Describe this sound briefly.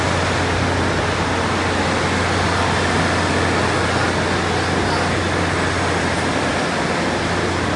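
Taiwan Railway EMU500 electric multiple unit running along the platform.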